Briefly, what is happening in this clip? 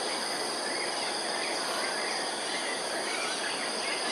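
Outdoor dawn ambience: crickets or other insects hold several steady high-pitched drones over a low background rush, with scattered small bird chirps.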